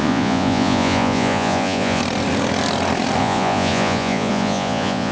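Several quarter midget race cars' small engines running together in a steady drone as the cars lap the oval.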